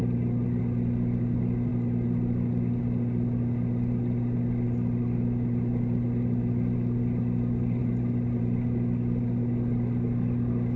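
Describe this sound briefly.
Steady low hum of a reef aquarium's water pumps, heard underwater through the submerged camera.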